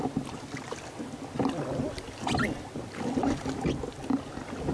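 Kayak paddle strokes: the blade dipping and splashing in the water, with drips in between. The splashes come irregularly, a few louder ones about one and a half, two and a half and three and a half seconds in.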